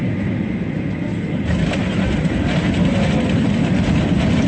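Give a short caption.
Jet airliner cabin noise during the landing roll: engine and wheel noise with a steady hum.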